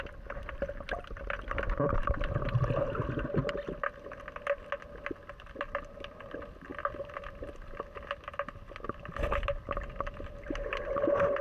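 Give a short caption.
Muffled underwater sound picked up by a submerged camera: water swirling and gurgling, with many scattered clicks, a steady hum underneath, and louder swells of water movement now and then.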